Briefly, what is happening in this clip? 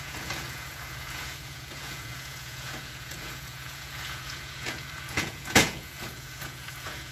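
Shredded cabbage, tomato and bacon sizzling in a non-stick frying pan while a plastic spatula stirs them, with a steady sizzle and a few sharp knocks of the spatula against the pan, the loudest of them late on.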